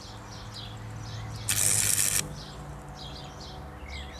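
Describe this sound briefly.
Electric angle grinder run in four short bursts.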